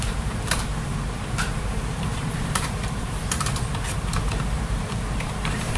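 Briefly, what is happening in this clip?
Typing on a computer keyboard: irregular keystrokes with short pauses between bursts, over a steady low hum.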